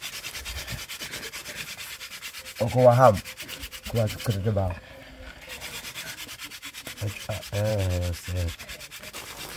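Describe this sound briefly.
Fire-making hand drill: a wooden spindle spun back and forth between the palms into a wooden hearth board, wood rasping on wood in quick rubbing strokes.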